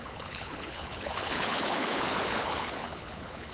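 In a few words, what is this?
ocean waves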